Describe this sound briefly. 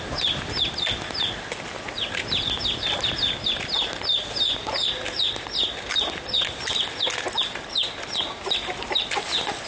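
Free-roaming chickens calling.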